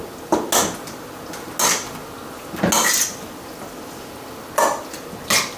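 Metal utensil clinking and scraping against a stainless steel mixing bowl while tossing sauced raw chicken wings to coat them. There are about six sharp strokes, irregularly spaced about a second apart.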